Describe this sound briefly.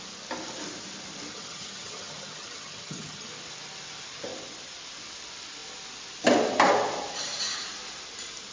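Batter-coated peanuts deep-frying in hot oil: a steady sizzle.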